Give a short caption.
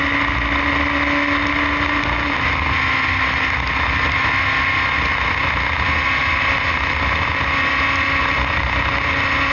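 Formula BMW single-seater's four-cylinder engine running hard, heard from an onboard camera with steady wind and wet-track spray noise.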